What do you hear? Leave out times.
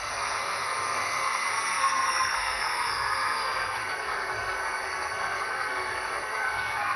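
HO scale model diesel locomotive running along the track, a whine of several tones from its motor and drive that slowly falls in pitch.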